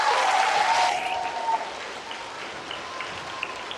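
Audience applauding, loud for about the first second, then thinning to lighter clapping.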